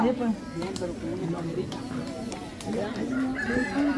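A rooster crowing near the start, over the chatter of a crowd of children and adults.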